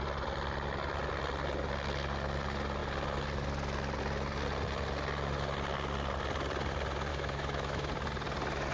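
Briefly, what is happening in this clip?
AS350 Écureuil-type single-engine helicopter's rotors and turbine running loud and steady as it descends, hovers low and sets down on its skids. The rotor beat sits under a dense rush of rotor noise, with a faint high turbine whine above it.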